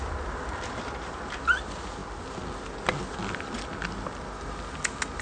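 Light scratching and patter of small kittens clambering over their mother and a blanket, with a quick run of sharp little clicks near the end. One brief high squeak that rises in pitch about one and a half seconds in.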